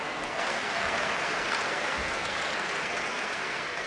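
Crowd applauding the announced winner. The applause swells about half a second in and then goes on steadily.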